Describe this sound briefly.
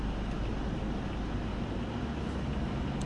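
Steady low rumble of a car's cabin.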